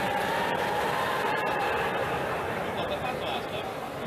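Background noise of an indoor athletics arena during a race: a steady murmur of distant crowd voices and hall noise that slowly fades, with a few faint clicks.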